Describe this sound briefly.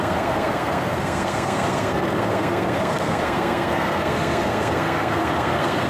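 Steady outdoor urban background rumble of distant traffic.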